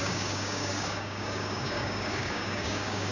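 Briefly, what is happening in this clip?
Automated film-cutting machine running.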